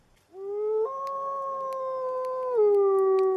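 A wolf howling: one long call that starts under half a second in, steps up in pitch, holds steady, then steps down and slides away at the end.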